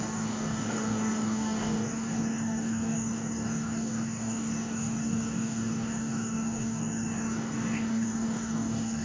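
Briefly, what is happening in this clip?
Soraluce Soramill SL bed-type milling machine running under power, with a steady electric hum.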